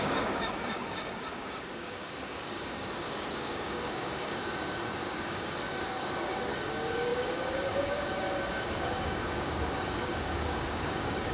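Train moving through a railway station: a steady rumble that grows from about seven and a half seconds in, with faint thin wheel-squeal tones on top and a brief high hiss about three and a half seconds in.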